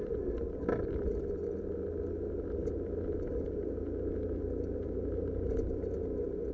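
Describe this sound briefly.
Suzuki Jimny JB23's 660 cc turbo three-cylinder engine and tyre noise heard inside the cabin while cruising: a steady drone with a low rumble.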